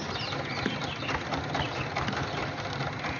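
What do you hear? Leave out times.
Crows cawing repeatedly over a steady low engine drone.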